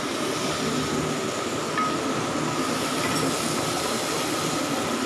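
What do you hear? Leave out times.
Chicken and zucchini slices sizzling on a grill pan over a portable gas stove: a steady hiss.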